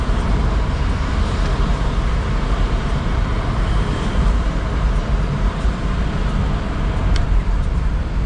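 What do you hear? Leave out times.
Steady low rumble of engine and tyre noise heard inside a Toyota car's cabin as it drives on a wet road in light drizzle.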